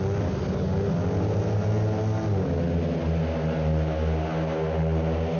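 Several speedway bikes' 500cc single-cylinder engines revving together at the start line, then pulling away as the heat starts, with the engine pitch shifting about two and a half seconds in.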